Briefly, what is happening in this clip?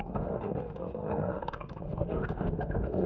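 Water noise picked up by an underwater action camera on a diver: a low rumble with scattered clicks.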